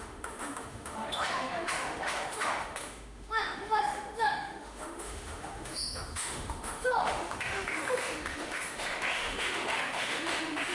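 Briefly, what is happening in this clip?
Table tennis rally: the ball clicking repeatedly off the bats and the table.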